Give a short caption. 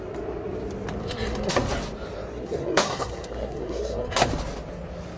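Steel pry bar clanking and levering against an Xpanda steel expanding security gate at its lock, with four sharp metallic clanks and the gate rattling in between.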